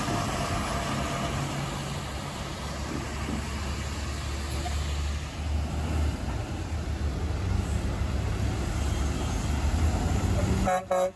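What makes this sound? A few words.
truck air horn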